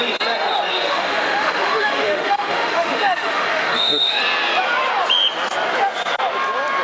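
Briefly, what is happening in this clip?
Crowd chatter in a gymnasium: many overlapping voices with no single speaker standing out, and short high-pitched tones now and then.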